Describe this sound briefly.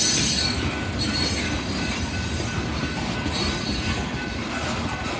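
Gravel train's open hopper and gondola cars rolling past: steady rumble and clatter of steel wheels on the rails.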